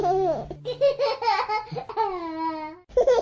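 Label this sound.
child laughter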